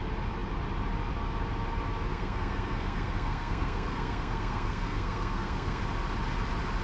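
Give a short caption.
Diesel engine of a Grove mobile crane running steadily under load while it holds a suspended chiller of about 125,000 lb.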